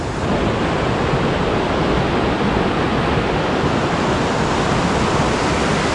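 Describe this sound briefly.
Mountain stream rushing over granite boulders and through small cascades, a steady loud rush of water.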